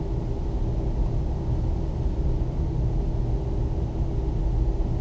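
Steady low rumble with a faint hum: background room noise, with no distinct sounds.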